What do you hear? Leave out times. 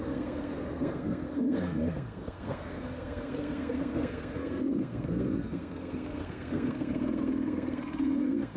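Off-road enduro motorcycle engine running on a trail, its pitch rising and falling repeatedly as the throttle is opened and closed.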